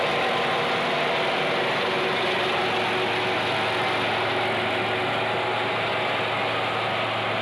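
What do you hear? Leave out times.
Tractor engine and tractor-drawn Vishavkarma-741 straw reaper running steadily, the reaper cutting and chopping wheat stubble into straw and blowing it into the trolley.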